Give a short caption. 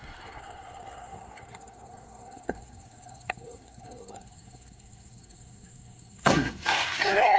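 Rifle shots at long-range steel targets.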